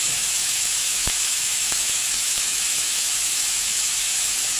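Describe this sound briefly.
Marinated chicken kebabs on bamboo skewers sizzling steadily on a hot grill pan.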